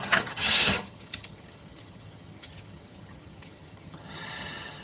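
Clear plastic blister package rustling and crackling as it is opened, loudest about a second in, followed by scattered light clicks and taps as the lure is handled out of it.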